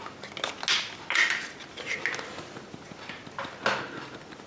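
A few sharp cracks and clicks as a Kinder Surprise chocolate egg is broken open by hand and its yellow plastic capsule taken out, quiet between.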